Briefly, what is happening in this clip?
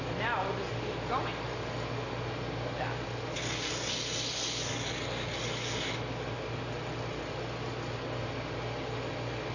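Pneumatic drum sander running with a steady motor hum while small intarsia wood pieces are held against the spinning sanding sleeve. The hiss of sanding comes and goes several times as the pieces touch the drum and lift off.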